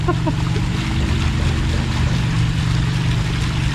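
Water from a tiered garden fountain splashing and trickling into a pond, a steady rush.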